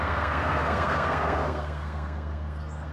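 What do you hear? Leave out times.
A car driving along a highway at night: steady engine hum and tyre road noise.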